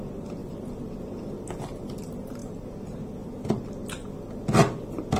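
A person chewing a mouthful of nasi tiwul and spicy tuna close to the microphone, with small wet mouth clicks and a few louder smacks or crunches about four and a half seconds in.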